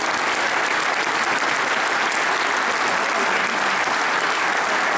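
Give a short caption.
Long, steady applause from a large standing crowd, with voices mixed in among the clapping.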